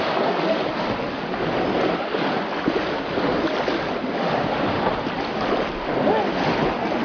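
Water splashing and churning as many people wade through a shallow, muddy pond, with scattered shouts from a crowd mixed in.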